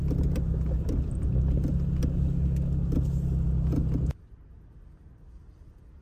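Vehicle driving on a rough dirt trail, heard from inside the cab: a steady engine drone with many small rattles and knocks. About four seconds in it cuts off abruptly to a much quieter low cab hum.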